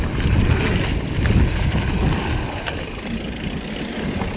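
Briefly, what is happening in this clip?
Wind rumbling on the microphone while a mountain bike rolls fast down a dirt trail.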